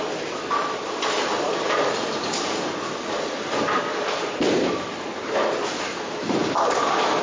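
A bowling ball lands on the lane with a loud thud as it is released, then a longer clatter of pins being struck follows near the end, over the steady knocking and rumble of a busy bowling alley.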